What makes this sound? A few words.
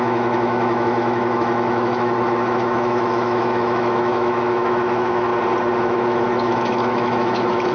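drill press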